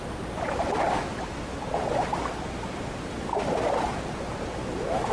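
Footsteps of a person wading in rubber waders through knee-deep water over a soft peat bottom: four slow sloshing strides, each a soft splash and swish of water.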